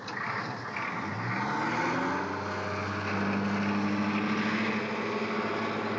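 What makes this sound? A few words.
engine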